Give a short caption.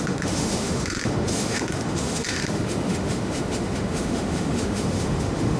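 A seasoning shaker shaken over popcorn.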